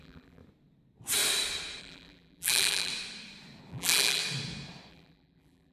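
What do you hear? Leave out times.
A man's sharp, forceful exhalations, one with each technique of a taekwondo pattern.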